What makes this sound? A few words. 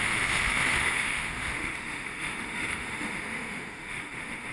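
snowboard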